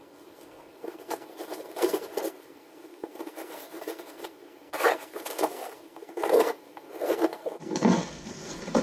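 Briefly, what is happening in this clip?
A taped cardboard box being opened: scattered sharp rips and cuts of the packing tape and cardboard.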